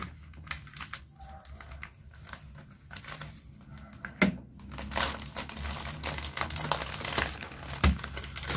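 Plastic courier mailer crinkling and crackling as it is handled and opened by hand. The crackles grow denser and louder in the second half, with a few sharper ones along the way.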